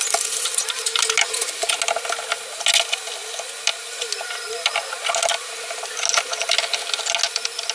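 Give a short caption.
Handling noise on a workbench: scattered clicks, taps and knocks as a cardboard box is unpacked, an air nailer is set down and small wooden blocks are moved and marked.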